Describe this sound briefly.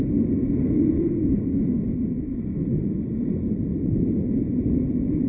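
Wind buffeting the camera microphone over the wash of surf breaking on a sandy beach.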